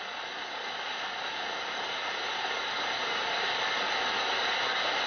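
Steady static hiss from a spirit box, slowly growing louder.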